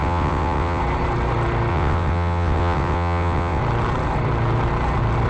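Arctic Cat 250 ATV engine running loud and continuous at a fairly steady pitch while the machine is ridden.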